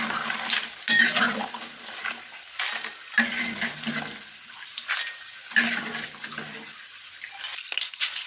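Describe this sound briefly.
Cassava chips sizzling in hot oil in a wok, with a metal spatula and wire strainer clinking against the pan as the fried chips are lifted out.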